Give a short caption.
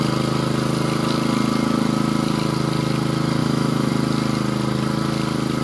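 Vari two-wheel walk-behind tractor engine running steadily under load while pulling a tine cultivator through the soil.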